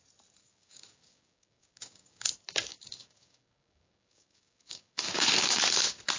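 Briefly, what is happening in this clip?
Crinkly plastic snack packets being handled and crumpled.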